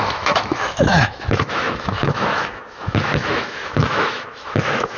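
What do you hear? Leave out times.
Basketballs bouncing on a bare concrete floor, a rapid, irregular run of sharp thuds with footsteps mixed in, echoing off the metal walls of a large empty barn.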